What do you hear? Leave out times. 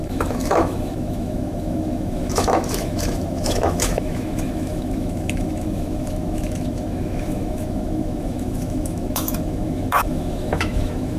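Kitchen handling sounds of sandwich making: scattered clicks and clinks of a metal bowl and plate.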